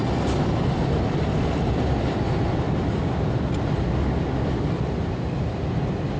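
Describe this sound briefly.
Freight train of covered hoppers and tank cars rolling through a grade crossing.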